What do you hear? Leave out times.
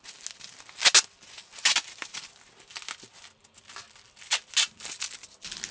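Plastic wrap and bubble wrap crinkling and tearing as they are pulled open by hand.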